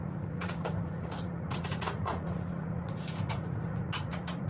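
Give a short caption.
Irregular clicks, taps and knocks of hands working on parts in the engine bay of a Mercedes-AMG M156 V8, a few sharper knocks among them, over a steady low hum.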